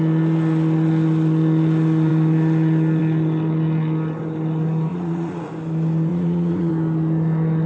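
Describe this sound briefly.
Jet ski engine driving a flyboard through its hose, running steadily at high revs over the hiss of the water jets.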